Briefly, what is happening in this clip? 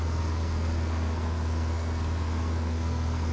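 Steady drone of a single-engine light aircraft's piston engine and propeller in cruise, heard inside the cabin. A strong low hum with a few steady higher tones sits over an even rushing noise.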